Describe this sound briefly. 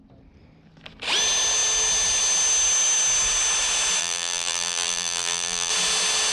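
Cordless drill boring a hole through steel clamped in a vise, re-drilling the hole from the other side.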